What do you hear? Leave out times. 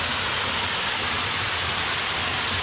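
Small waterfall spilling over a rock ledge into a creek pool: a steady rush of falling water.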